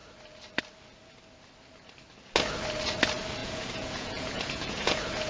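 A faint, distant, steady wail or drone held on one tone, boosted in volume so that the background hiss jumps up about two and a half seconds in, with a few sharp ticks on top. It sounds like a deep, spectral cry from the forest, but the recordist suspects an industrial source: a big working machine or a train from the nearby city.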